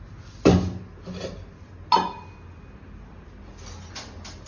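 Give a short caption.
Metal pots and kitchen utensils being handled at a stove, clattering and clinking.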